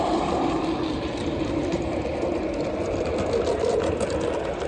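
Garden-scale model train, a Thomas the Tank Engine locomotive hauling coaches, running past: a steady whirring of its motor and wheels on the track, easing off slightly, with a few short clicks about three and a half seconds in.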